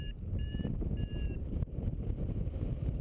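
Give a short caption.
Paragliding variometer beeping in short repeated tones whose pitch drifts slowly up and down: the sign that the glider is climbing in lift.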